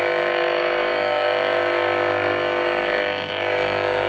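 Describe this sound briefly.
AM radio speaker blaring electrical interference.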